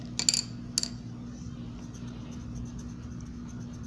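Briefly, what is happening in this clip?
A colouring tool rubbing and scratching faintly on paper as an area is filled in, over a steady low electrical hum.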